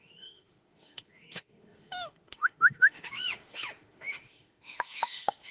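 Rose-ringed parakeets calling: a few sharp clicks and squawks, then a run of quick chirps that rise and fall in pitch. In the last second a rustle of wing flapping mixes with further calls.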